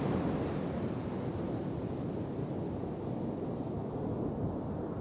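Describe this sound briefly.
Ocean surf breaking on a sandy beach.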